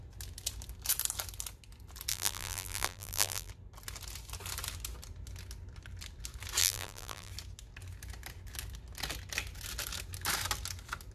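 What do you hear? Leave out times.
Paper and stationery handled close to the microphone: bursts of crinkling and tearing, over a steady low hum.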